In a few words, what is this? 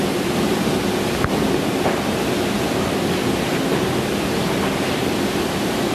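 noise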